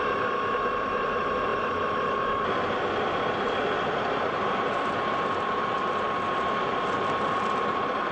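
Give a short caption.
Lodge & Shipley engine lathe running under power.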